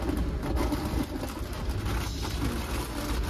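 Plastic food packets crinkling and rustling as they are pulled out of a backpack, over the steady low rumble of a moving passenger train carriage.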